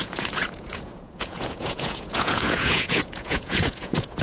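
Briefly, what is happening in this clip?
Timberland boot soles stomping and grinding into mashed orange and banana: a run of uneven crunches.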